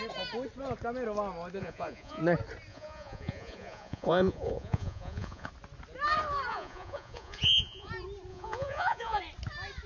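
Children's voices calling and talking over a kids' football game on an outdoor court, with a few short knocks.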